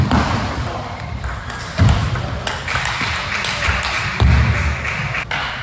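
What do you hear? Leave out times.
Table tennis ball clicking off paddles and the table during play, with a few duller thuds in among the clicks, over background voices.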